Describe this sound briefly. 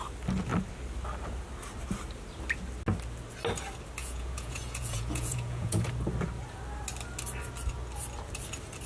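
A large kitchen knife cutting into a raw pork leg on a wooden chopping board, with irregular sharp knocks as the blade strikes the board. Water splashes at times as vegetables are washed in a plastic bowl.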